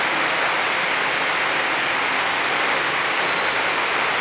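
Steady hiss of rainfall, an even wash without breaks, with a faint high steady tone running through it.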